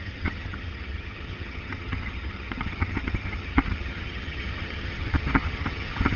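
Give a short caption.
Surf breaking on rocks, with wind on the microphone and scattered short clicks and knocks.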